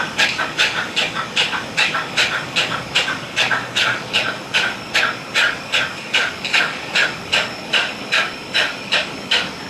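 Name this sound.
model steam locomotive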